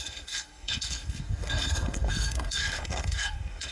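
A metal spoon stirring and scraping in a pot of sautéing jiló, with repeated clinks of metal against the pan and a low rumble underneath.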